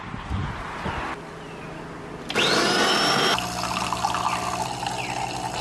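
Bean-to-cup espresso machine working: a loud whirring burst about two and a half seconds in, then a steady pump hum as coffee streams into a cup.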